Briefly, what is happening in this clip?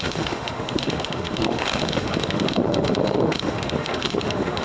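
A moving bicycle: wind rushing unevenly over the microphone, with a steady run of small rattles and clicks from the bike.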